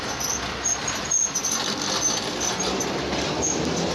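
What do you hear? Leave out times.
Alexandria tram car rolling slowly on its rails with a steady rumble.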